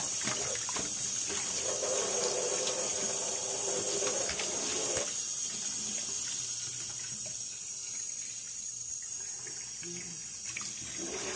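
Tap water running into a stainless steel kitchen sink as a raw octopus is washed under it by hand. The splashing thins about five seconds in and fills out again near the end.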